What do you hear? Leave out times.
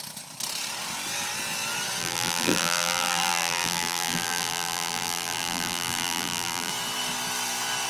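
Small engine of a one-man gas post-hole auger running as the bit drills into soil.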